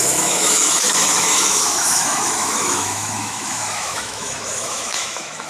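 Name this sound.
school bus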